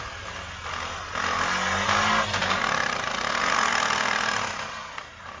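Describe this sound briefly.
Vehicle engines running on the road.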